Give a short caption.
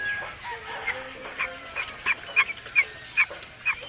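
A flock of young broiler chickens calling.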